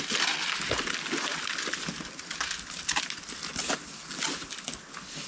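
Irregular scuffs, taps and rustles of a boulderer's shoes and hands on the rock as he mantles over the top of a boulder and stands up, a few sharper taps among them.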